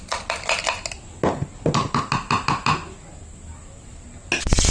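Sharp plastic clicks and knocks, several a second for about three seconds, as the blade of a small pull-cord food chopper is lifted out and knocked against its bowl to clear ground chilli paste. Near the end, cooking oil in a wok starts sizzling loudly and suddenly.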